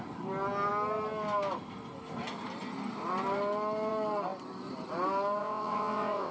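A calf bawling while held down on its side for branding: three long calls about two seconds apart, with a fourth starting near the end.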